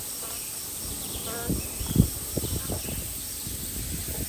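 A wooden spit knocking and creaking softly in its forked stick supports as it is turned by hand, loudest about one and a half seconds in, over a steady high chirping of insects such as crickets.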